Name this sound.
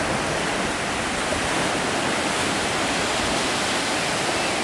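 ocean surf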